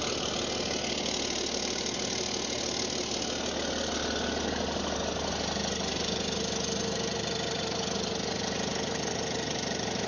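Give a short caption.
Cummins Big Cam III 855 inline-six turbo diesel idling steadily with open-engine diesel clatter.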